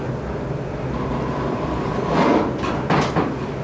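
Handling noises over a steady hiss: a brief rustle a little past halfway, then a single sharp click.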